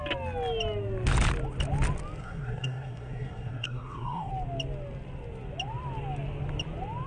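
Police siren wailing in slow rising and falling sweeps over the steady drone of a car engine. A loud, short rush of noise breaks in about one and a half seconds in.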